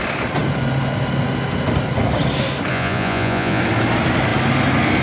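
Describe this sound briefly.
Mack LR Heil Low Rider garbage truck running at the curb, its diesel and hydraulics humming steadily.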